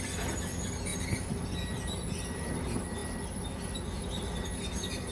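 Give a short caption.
Komatsu excavator's diesel engine running steadily while its steel tracks squeal high and clank as it moves and works the stranded truck.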